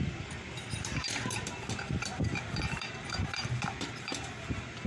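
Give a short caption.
Irregular clicks, taps and light scrapes as a ribbed glass lampshade and the desk lamp's metal socket fittings are handled and fitted together by hand.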